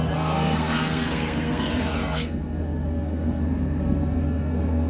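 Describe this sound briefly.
Mortising machine running steadily while its chisel and bit cut a mortise into a block of wood, a rough chipping noise over the motor hum.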